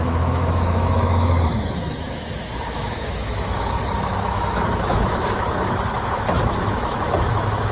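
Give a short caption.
Autocar WXLL garbage truck with a McNeilus front-loader body and Curotto Can cart arm running, its engine revving up and down as the arm works.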